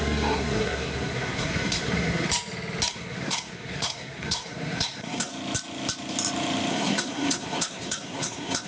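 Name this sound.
hammer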